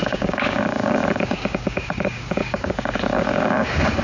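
A toddler making low, creaky grunting sounds while straining, heard as a quick rattle of short clicks with a brief pause about halfway through.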